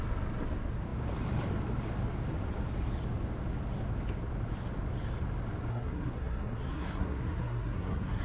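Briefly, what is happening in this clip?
Steady wind rumble on the microphone aboard a small boat.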